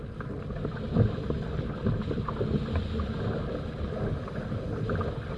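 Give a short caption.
Water rushing and splashing against the hulls and outrigger floats of a Hobie Tandem Island trimaran under sail.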